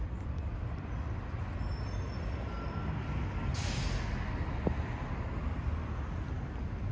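Steady low rumble of road traffic. There are faint high squeals just before a short burst of hiss about three and a half seconds in.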